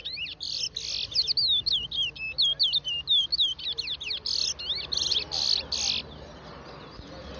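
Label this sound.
songbird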